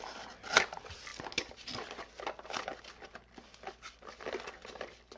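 Rummaging through a box of small resin dye bottles: irregular clicks, rattles and rustles, the loudest about half a second in.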